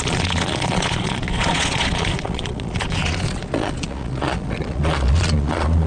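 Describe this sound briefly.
Close-miked chewing and biting of a nori-wrapped sushi burrito with crunchy vegetables such as bean sprouts: wet mouth clicks and crunches, with a few louder bites. A steady low hum runs underneath.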